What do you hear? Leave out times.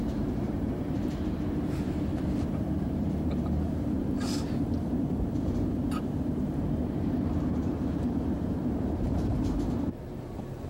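Steady low rumble of road and engine noise inside an SUV's cabin while it is being driven.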